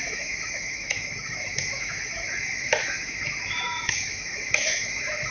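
A knife cutting tuna head on a wooden chopping block, striking the block five times at uneven intervals, over a steady high-pitched background hiss.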